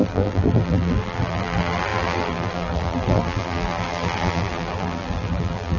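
Wind buffeting the phone's microphone with a rough, fluttering rumble, over the steady noise of road traffic.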